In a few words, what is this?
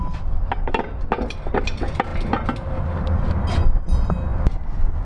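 propeller mechanism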